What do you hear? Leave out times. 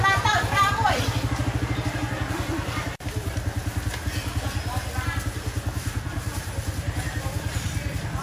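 Small motorbike engine running steadily close by.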